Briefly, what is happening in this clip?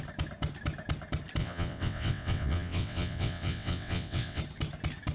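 1935 Ruston Hornsby 6PB single-cylinder stationary engine starting from cold.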